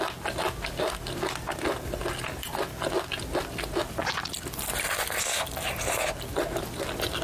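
Close-miked chewing of crispy fried chicken: a quick, irregular run of sharp crunches several times a second. A short rustling stretch comes about five seconds in.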